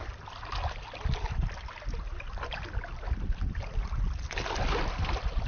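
Wind rumbling on the microphone over sea water washing against breakwater rocks, with small clicks and rustles as a lure is worked out of a fish's mouth by gloved hands. The wash swells louder a little past the middle.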